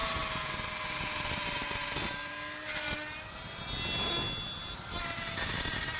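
Electric wood router running at speed, its 8 mm bit cutting a slot through a teak speargun stock. A steady motor whine that sags a little in pitch as the bit cuts.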